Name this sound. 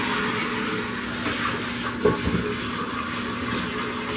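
water tap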